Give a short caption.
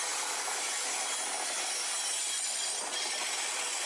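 Night train of Trenitalia couchette and sleeper cars, hauled by an SNCF BB 36000 electric locomotive, rolling past along a platform: steady wheel-on-rail noise.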